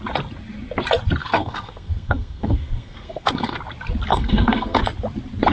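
Water sloshing against the hull of a small outrigger boat, with scattered small knocks and clicks while a squid handline is hauled in hand over hand.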